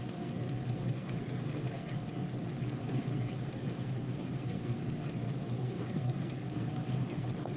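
Waltham pocket watch ticking with fast, even ticks over a low steady hum, with two sharper clicks near the end.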